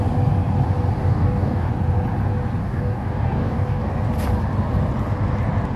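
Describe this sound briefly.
Pontoon boat's outboard motor running steadily, a low rumble.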